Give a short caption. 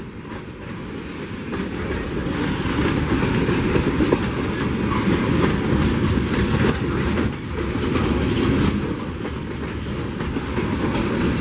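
Finger Lakes Railway freight train's cars rolling past: a loud, continuous rumble of steel wheels on rail, with repeated clicking as the wheels cross rail joints.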